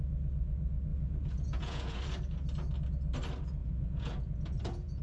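Off-road wrecker's engine idling steadily, with a few short metallic clanks and rattles in the middle while recovery gear is handled beside the truck.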